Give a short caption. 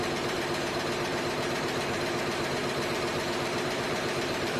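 Automatic wire nail making machine running at speed: a loud, steady, rapid clatter of repeated strikes as it cuts the wire and hammers the nail heads.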